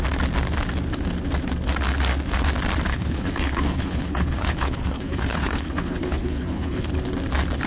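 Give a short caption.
Wind buffeting the camera microphone on a mountain bike riding a rutted dirt track, a heavy constant rumble, with frequent irregular sharp knocks and rattles as the bike and camera jolt over the bumps.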